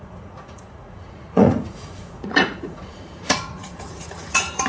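A glass oil bottle set down on a wooden board with a knock, then a metal spoon clinking against a small stainless steel bowl several times, each strike ringing on, as olive oil and spice are stirred into a marinade.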